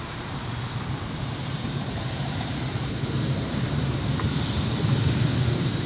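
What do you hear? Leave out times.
Low-floor tram approaching on grassed track, its running rumble growing steadily louder as it nears, with a thin high-pitched tone throughout.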